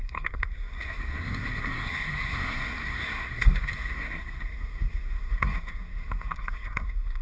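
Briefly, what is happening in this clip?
A Jeep's engine revving up and down again and again as it crawls over rocks at low speed, with sharp knocks and scrapes from the tyres and underside on rock throughout.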